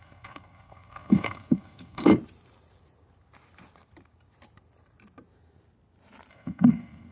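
Long-handled plastic scoop pan and rake knocking and scraping as a load of manure is tipped into a cart: a few sharp knocks about one and a half seconds in, soft scraping and rustling, then one louder knock near the end.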